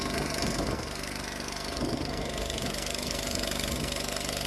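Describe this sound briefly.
Motor of a small aluminium boat running steadily at cruising speed, a constant engine drone.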